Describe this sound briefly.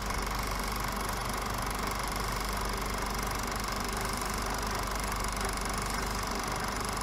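A faint, steady mechanical hum with hiss over it, even and unchanging throughout.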